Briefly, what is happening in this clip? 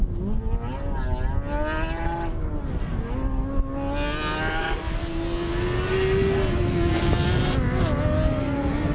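Formula SAE race car's small engine, 610cc or under, revving up and down as the car accelerates and slows through an autocross cone course. Its pitch rises and falls again and again.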